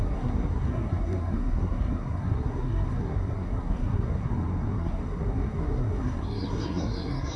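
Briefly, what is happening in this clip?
Steady low rumble of road noise from a car driving on the highway. A few short, faint, high chirps, likely birds, come now and then.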